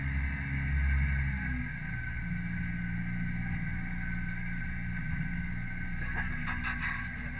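Boat's outboard motor running steadily at low speed, its note shifting about two seconds in, with a few short clicks about six to seven seconds in.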